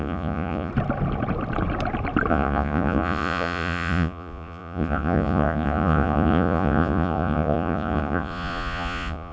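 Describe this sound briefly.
Scuba breathing heard underwater.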